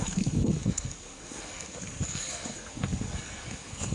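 Lake water sloshing and splashing as a carp is let go from the hands and swims off. It is loudest in the first second, then settles to faint lapping.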